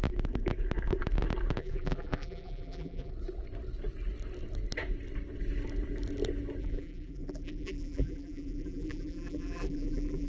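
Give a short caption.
Muffled underwater sound of a swimming pool picked up by a submerged camera: a steady low rumble of moving water.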